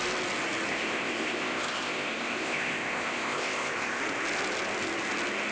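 A pack of racing stock cars running at speed, their engines making a loud, continuous blended drone with pitches rising and falling as cars pass.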